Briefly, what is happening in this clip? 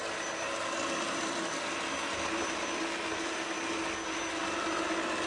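Jisiwei robot vacuum cleaner running, a steady motor whir with the brush and wheel noise.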